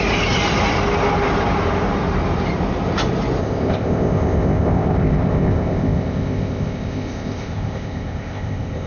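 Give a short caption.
Diesel freight train passing close by.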